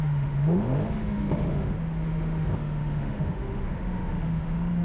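Nissan 370Z's 3.7-litre V6 through Motordyne long-tube headers, resonance test pipes and an AAM S-Line midpipe and muffler, heard from inside the cabin while driving. The engine note dips, then rises quickly about a second in, and settles into a steady cruising drone.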